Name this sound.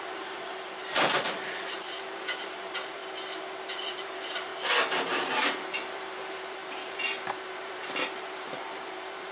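TIG welder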